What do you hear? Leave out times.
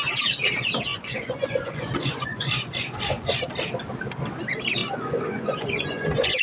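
Budgerigars chirping and squawking in quick runs of short, high calls.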